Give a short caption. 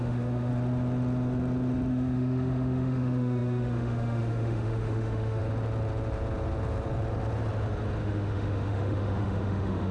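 Bambino go-kart's small 50cc two-stroke engine heard from on board at racing speed, its pitch climbing on the straights and dropping back for the corners.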